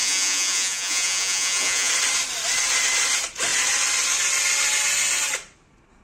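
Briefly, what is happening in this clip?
Cordless drill boring into a hard plastic chair leg.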